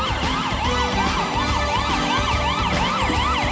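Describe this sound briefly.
Fire engine siren on a fast yelp.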